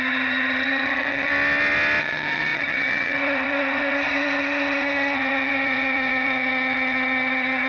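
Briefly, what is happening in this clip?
Radical SR3 race car's motorcycle-derived four-cylinder engine heard from the cockpit, running hard at high revs.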